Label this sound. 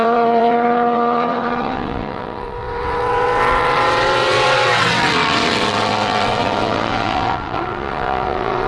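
race car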